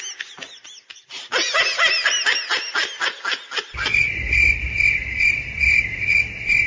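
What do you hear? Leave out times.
Rapid high-pitched chirps in two quick runs.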